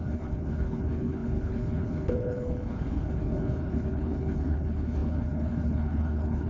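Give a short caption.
Cabin sound of an Airbus A320-214's CFM56 turbofan engines at takeoff thrust through the takeoff roll and climb-out: a loud, steady noise with several steady whining tones over a heavy rumble.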